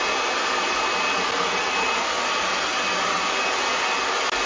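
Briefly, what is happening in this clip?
Handheld blow dryer running steadily, blowing air onto a damp dog's coat.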